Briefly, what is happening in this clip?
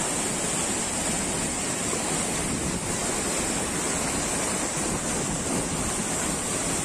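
Steady rush of falling and running water from the Palmichal waterfall and its boulder-strewn mountain creek, with a steady high-pitched hiss over it.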